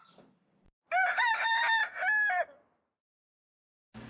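A rooster crowing once, about a second in: a single cock-a-doodle-doo of a few short notes ending in a longer held note that drops at the end.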